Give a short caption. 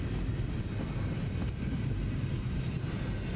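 Empty double-stack intermodal well cars of a freight train rolling past: a loud, steady rumble of steel wheels on rail with scattered clicks.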